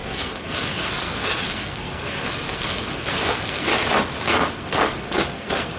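A comb being pulled through bleach-coated hair. It makes a faint rustling scrape with each stroke, and a quick run of strokes comes in the last two seconds.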